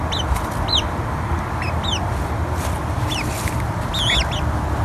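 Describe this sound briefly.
A hen on a lap, peeping softly: scattered short, high chirps that fall in pitch, over a steady low background rumble.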